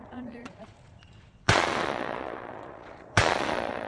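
Two shotgun shots about a second and a half apart, each loud and followed by a long echo fading away.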